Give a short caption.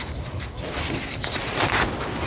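Paper pages of a printed catalogue being handled and turned.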